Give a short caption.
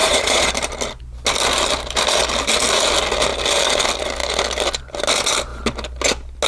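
Hands sifting through loose plastic LEGO pieces, a continuous rustling clatter of small bricks with a few brief pauses, as the builder searches for a particular piece.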